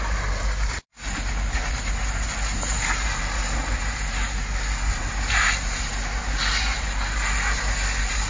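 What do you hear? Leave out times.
Steady hissing of fire hoses and a burning thatched roof over a low engine hum.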